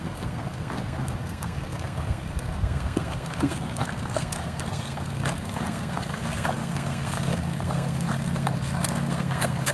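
A horse's hooves striking soft arena dirt in an irregular run of muffled beats, growing clearer and more frequent about halfway through as the horse comes close. A steady low hum runs underneath.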